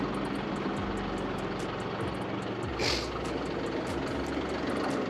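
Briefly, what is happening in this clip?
A farm tractor and an SUV with their engines running steadily as the tractor's loader pushes the SUV out of the snow.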